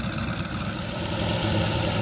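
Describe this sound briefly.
Turbocharged Buick straight-eight engine in a land-speed streamliner idling steadily.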